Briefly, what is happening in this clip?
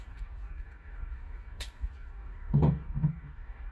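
A cardboard trading-card box being opened and its contents pulled out by gloved hands: scattered sharp clicks and taps of cardboard.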